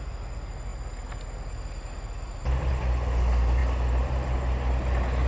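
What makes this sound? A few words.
motor grader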